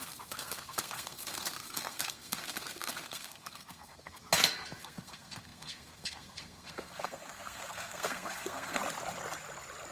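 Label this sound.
horse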